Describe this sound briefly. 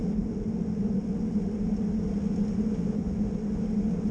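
Steady wind rush and low rumble on the microphone of a bike-mounted camera riding at race speed in a pack of road bikes.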